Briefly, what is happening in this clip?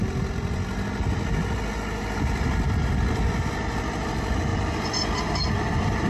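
Heavy diesel engines of a dump truck and bulldozer running and revving at work.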